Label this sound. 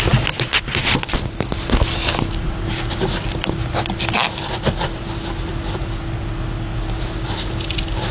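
gerbil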